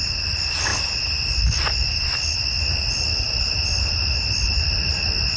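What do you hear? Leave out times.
Steady high-pitched chorus of crickets at night, unbroken throughout. A few short sharp clicks sound over it.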